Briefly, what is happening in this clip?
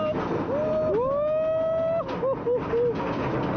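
A frightened rider's voice.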